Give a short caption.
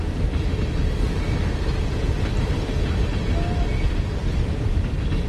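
A CSX coal train of hopper cars rolling past at speed, a steady loud rumble and rattle of steel wheels on rail.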